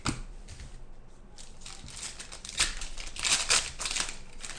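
Foil wrapper of a 2014 Panini Contenders football card pack being torn open and crinkled by hand: a run of rustling, scrunching sounds, loudest about two and a half to three and a half seconds in.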